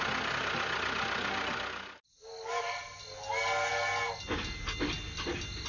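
Toy steam locomotive sounding a recorded steam-whistle effect in two blasts, then chugging: evenly spaced chuffs over the steady hum of its motor running on the plastic track. Before this, a steady noisy sound cuts off suddenly about one and a half seconds in.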